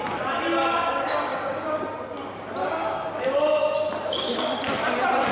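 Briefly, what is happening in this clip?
A basketball being dribbled and bouncing on the court in a large sports hall, with short sharp knocks. Players and coaches shout and call out across the court throughout.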